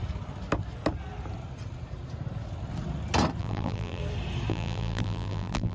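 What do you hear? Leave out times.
Heavy fish-cutting knife striking a wooden log chopping block in sharp, irregular knocks.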